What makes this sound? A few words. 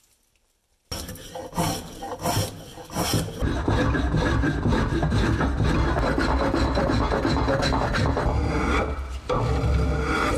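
spokeshave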